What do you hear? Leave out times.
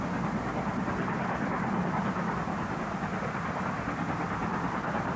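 BR Standard Class 4MT 2-6-0 steam locomotive No. 76017 hauling a train of coaches: its rhythmic exhaust beats mixed with the running of the coaches on the track.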